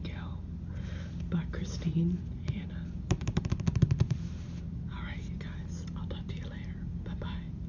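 Soft whispering, with a quick run of about a dozen fingernail taps on a book cover in the middle.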